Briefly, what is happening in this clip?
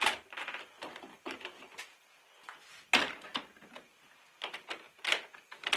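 Handle of a PVC door being worked repeatedly, its multipoint lock mechanism clicking and clattering in a series of sharp knocks. The lock does not work.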